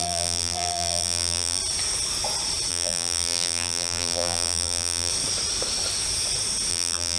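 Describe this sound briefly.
Forest ambience: a steady high-pitched insect drone.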